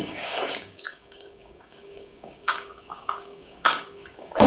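People eating noodles: chewing and mouth noises, with a few light clicks of utensils on steel plates. A louder clatter comes near the end.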